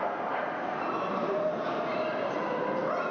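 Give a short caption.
Many dogs barking and yipping at once in a large hall, their calls overlapping without a break over steady crowd chatter.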